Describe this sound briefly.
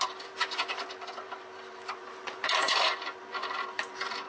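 Steel screw clamps clinking, knocking and scraping as they are set on a cast iron exhaust manifold resting on a steel plate and screwed down.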